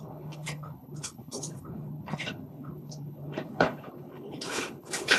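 Silicone-tipped metal kitchen tongs clicking and tapping as cooked chicken wings are picked up and moved, with a louder scraping rustle near the end as wings go into a pot. A low steady hum runs under it and stops about three and a half seconds in.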